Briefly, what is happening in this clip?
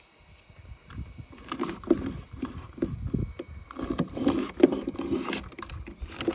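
Die-cast toy tow truck pushed back and forth over paper on a table: uneven strokes of wheels rolling and paper scraping and rustling, with small clicks.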